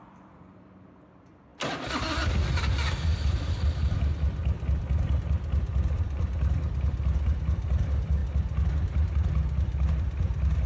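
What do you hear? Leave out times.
Harley-Davidson Evolution 80 cubic-inch (1340 cc) V-twin with an Andrews EV27 camshaft being started.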